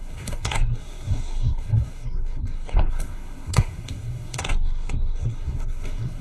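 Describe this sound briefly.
Irregular clicks and taps of a computer keyboard and mouse in use, about a dozen spread unevenly, over a steady low hum.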